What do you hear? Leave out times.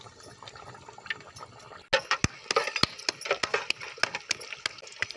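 Tikkiyan deep-frying in hot ghee.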